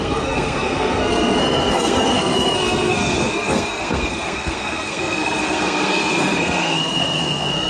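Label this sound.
subway train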